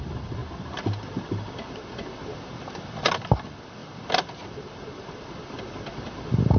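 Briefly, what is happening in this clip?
Irregular clicks and a few short low thumps as the ignition of a 2012 Chevrolet Impala is tried with a jump box attached. The engine does not start or run, a no-start fault.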